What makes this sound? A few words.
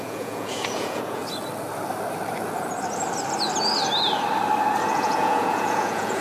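light aircraft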